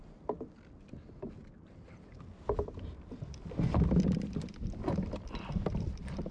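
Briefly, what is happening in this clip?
Handling noise on a plastic fishing kayak: scattered knocks and clicks against the hull and gear.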